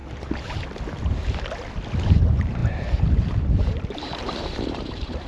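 Wind gusting over the microphone, swelling and easing unevenly, with choppy lake water slapping against an inflatable float tube.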